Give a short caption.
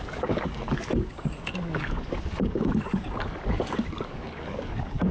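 Kayak paddling: paddle blades splashing in the water with irregular knocks, and wind on the microphone.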